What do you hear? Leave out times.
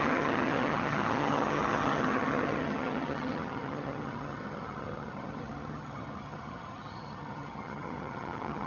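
Ohmi Railway 100-series electric train (set 103F) approaching.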